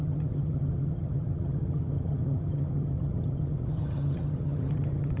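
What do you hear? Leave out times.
Car cabin noise heard from inside a moving car: a steady low engine and road drone that slowly grows louder, with a few faint clicks.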